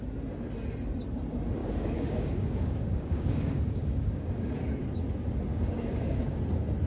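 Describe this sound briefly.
Train cars rolling past on the rails.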